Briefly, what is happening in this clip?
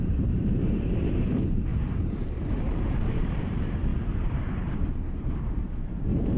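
Airflow of a tandem paraglider in flight buffeting the camera microphone: a loud, steady wind rumble that rises and falls.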